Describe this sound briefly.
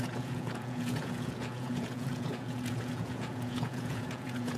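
Magic Chef 20-pound washer agitating during its wash stage: a steady motor hum with water sloshing and churning in the tub, on an extra small load at the lowest water level.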